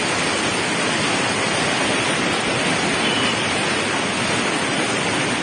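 Canal water pouring through the open gates of a masonry sluice and churning into white water below: a steady, unbroken rushing.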